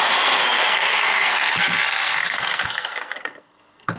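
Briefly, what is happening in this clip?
Angle grinder for 180 mm discs, fitted with a soft-start module, running freely at full speed with no disc on the spindle.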